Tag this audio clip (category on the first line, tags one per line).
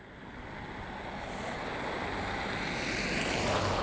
Sound effects > Vehicles
car
traffic
vehicle